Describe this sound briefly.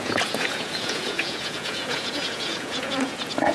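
Insects buzzing, with scattered light clicks and taps.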